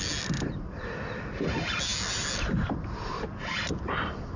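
Spinning reel working under the load of a hooked catfish, with irregular mechanical clicking and creaking, a little louder about two seconds in.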